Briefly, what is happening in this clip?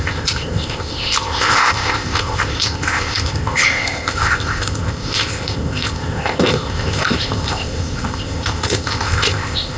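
A person chewing and eating close to the microphone, with many small irregular clicks of mouth sounds.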